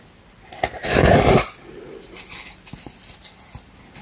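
Waxed thread pulled out of a slit and drawn across a foam kumihimo braiding disk: a short, soft scratchy rasp about a second in, followed by faint rustles and light ticks as fingers handle the disk and threads.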